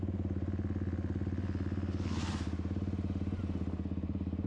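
ATV engine idling steadily. A brief rushing noise comes about two and a half seconds in.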